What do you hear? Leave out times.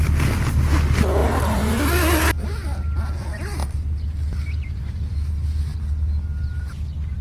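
Nylon sleeping bag and tent fabric rustling and crinkling as the sleeping bag is stuffed into its sack and the tent is handled, with sharp crackles.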